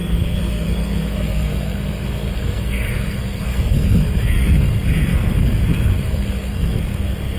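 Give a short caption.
Breeze rumbling on the microphone, with a bird giving short calls.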